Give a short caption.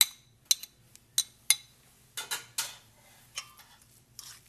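A fork mashing and stirring egg yolk and pesto in a stainless steel bowl, its tines clinking and scraping against the metal.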